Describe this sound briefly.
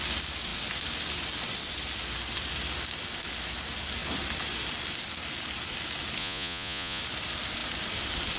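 A New York strip steak sizzling on a hot Pit Boss flat-top griddle: a steady frying hiss, broken by a few louder pops and crackles.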